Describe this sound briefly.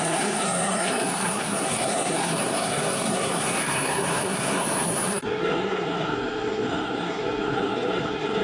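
Lathe trepanning Inconel 718 with flood coolant: a steady, harsh cutting noise as the carbide tool ploughs a deep ring groove, its chips struggling to clear through straight scrap channels that are too small.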